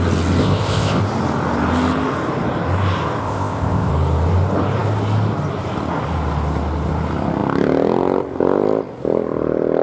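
Heavy diesel rally trucks driving over the dirt course, engines running under load with a deep steady drone. About seven and a half seconds in, an engine revs with a rising and falling pitch, then the sound drops off abruptly near the end.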